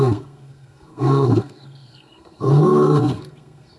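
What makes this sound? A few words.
lion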